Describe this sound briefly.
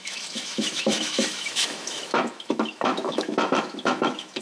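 Solvent parts washer in use: a brush scrubbing grime off a motorcycle brake master cylinder and lever, with many small clicks and scrapes of parts and brush against the plastic tub, and solvent running from the washer nozzle.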